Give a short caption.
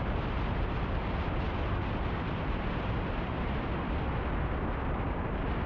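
Wind blasting the microphone of a camera riding along on a moving bicycle: a loud, deep, steady rush of noise with no break.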